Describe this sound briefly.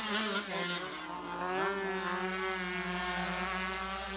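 Several small racing motorcycle engines revving hard as the bikes pass and lean through a corner, their pitch rising and falling with the throttle and gear changes.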